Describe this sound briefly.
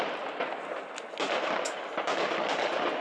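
Aerial fireworks going off in a rapid, nearly continuous series of bangs and crackling.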